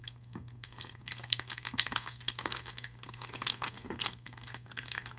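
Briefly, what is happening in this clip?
Foil wrapper of a 2019 Score football trading-card pack crinkling irregularly as it is handled and pulled open.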